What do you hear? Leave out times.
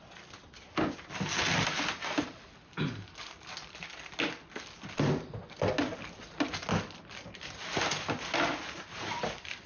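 Bubble wrap crinkling and crackling as it is pulled off a boxed printer and crumpled by hand, in irregular bursts with sharp clicks and taps.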